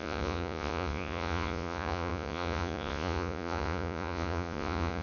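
Lorry engine running steadily.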